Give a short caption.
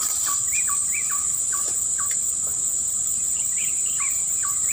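Rural ambience: a steady high-pitched drone of insects with many short, repeated bird chirps over it, and a few sharp clicks here and there.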